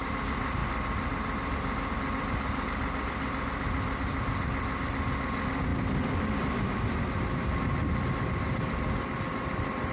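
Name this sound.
diesel railcar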